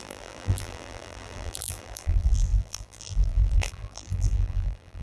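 Footsteps and phone handling noise while walking through wet woodland: scattered sharp clicks and snaps, then dull low thuds about once a second from about halfway in.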